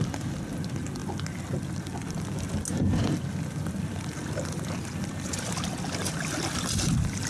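Water lapping and trickling against an aluminium boat hull, with scattered small clicks and one sharp knock a little over two and a half seconds in.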